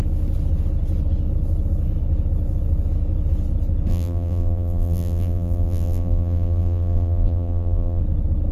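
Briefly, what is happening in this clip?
Car engine idling, heard from inside the cabin as a steady low rumble with a faint hum.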